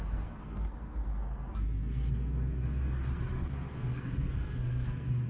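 Steady low engine hum of a road vehicle, with a few faint knocks.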